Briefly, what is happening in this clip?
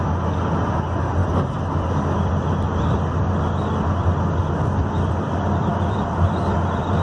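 Steady road and engine noise inside a moving car's cabin, its engine note shifting a few times as it drives.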